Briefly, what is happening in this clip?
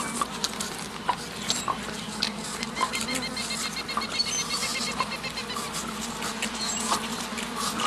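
A colony of honeybees buzzing at their hive entrance, a steady drone of many bees.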